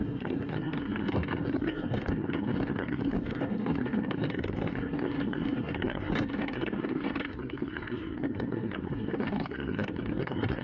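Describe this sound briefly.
Mountain bike ridden down a dirt and leaf-covered trail, picked up by a camera on the handlebars: a steady rush of tyres over the ground, frequent knocks and rattles from bumps, and wind buffeting the microphone.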